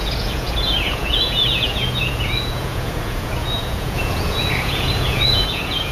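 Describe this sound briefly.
Small birds singing and chirping in quick, varied phrases over a faint steady low hum.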